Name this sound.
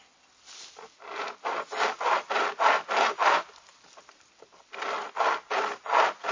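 hand saw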